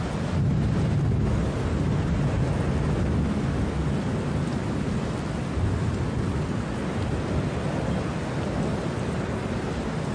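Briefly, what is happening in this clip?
Steady rain with rolls of thunder.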